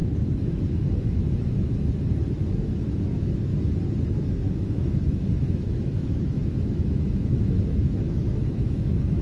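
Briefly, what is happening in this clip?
Jet airliner cabin on approach with flaps extended: a steady low rumble of engines and airflow heard from inside the cabin.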